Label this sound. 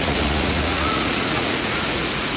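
waterbirds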